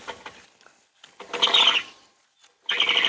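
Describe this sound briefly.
Flagpole halyard rope running over the pulley at the top of a sectional aluminum flagpole, squeaking with each hand-over-hand pull as the flag is hoisted.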